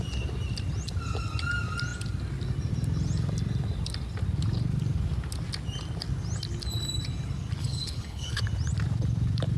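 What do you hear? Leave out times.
Crisp bites and chewing of firm young fruit, heard as many short crunches and clicks over a steady low rumble. Now and then there are short high chirps.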